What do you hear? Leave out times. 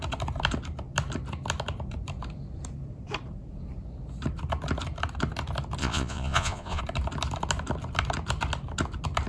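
Typing on a JetVan custom mechanical keyboard fitted with Gateron Black Ink linear switches: a steady, fast run of keystroke clacks.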